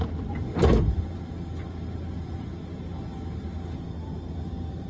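Sliding doors of a Hiroshima Electric Railway 1000 series Green Mover LEX low-floor tram closing with a single loud thud about a second in, heard from inside the car. After that the stopped tram gives a steady low hum.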